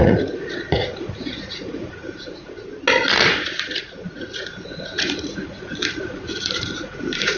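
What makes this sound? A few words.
clink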